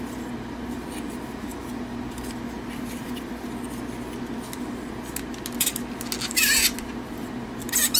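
Hard plastic transforming-toy parts being handled: small clicks and ratchet-joint snaps as the hornet figure's head and clear wings are turned and folded. Several louder clicks and a short scrape come in the last three seconds, over a steady low hum.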